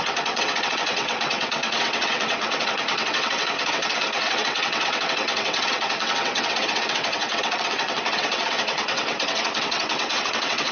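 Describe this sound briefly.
Heavy diesel engine working under load with a loud, rapid mechanical rattle.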